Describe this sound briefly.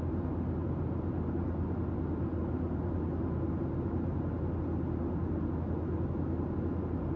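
Steady, deep drone of cabin noise inside a Boeing 737-700 in flight: its CFM56-7B engines and the rush of air past the fuselage, unchanging throughout.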